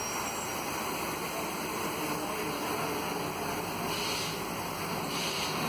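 Cabin noise inside a Volvo B9SALF low-floor city bus under way: its Volvo D9A diesel engine runs steadily, mixed with road noise.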